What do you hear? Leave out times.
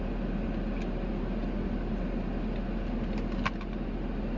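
Steady hum of a parked car idling, heard from inside the cabin.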